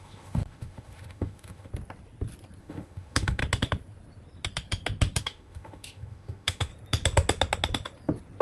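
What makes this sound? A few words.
cordless drill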